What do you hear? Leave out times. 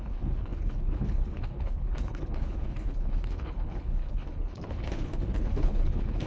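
Low rumble and rattling of a vehicle jolting along a rough, rutted dirt road.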